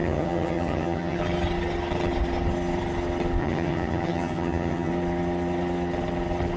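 Motorcycle engine running at a steady cruising speed, with road and wind noise.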